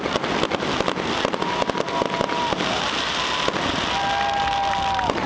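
Aerial fireworks display: a dense, continuous run of crackling and popping from bursting shells and comets, with bangs at irregular, rapid intervals.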